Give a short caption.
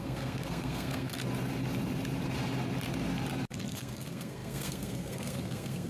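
Plastic produce bags crinkling and groceries being handled and shifted in a metal shopping cart, in scattered short clicks and rustles over a steady low hum.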